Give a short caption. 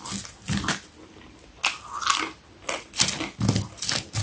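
Close-miked chewing of soft steak-cut chips.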